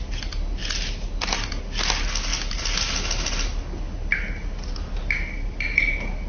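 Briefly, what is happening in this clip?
Camera shutters clicking in quick bursts, several runs of rapid clicks in a row.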